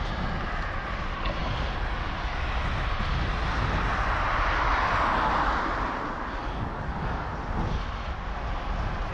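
Gusty wind rumbling on the microphone of a moving bicycle, with a vehicle passing, loudest about four and a half to five and a half seconds in.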